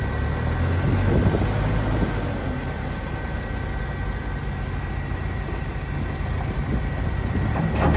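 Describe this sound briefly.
Diesel engine of a Terex TX wheeled loader running and revving up and down as the loader works a bucket of manure.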